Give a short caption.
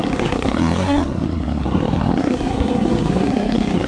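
Yamaha Raptor 700R ATV's single-cylinder engine running under throttle on a sand trail, its revs rising and falling as the rider works the throttle. A quick rev-up and drop comes late on.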